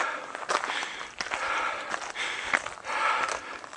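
Footsteps of a hiker climbing old wooden railroad-tie steps on a dirt trail, steady steps about one a second.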